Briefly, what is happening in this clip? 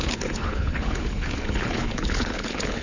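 Fezzari Delano Peak mountain bike riding down a dirt trail: tyres rolling over rough ground and the bike clattering, with many short knocks, under a steady rush of wind on the microphone.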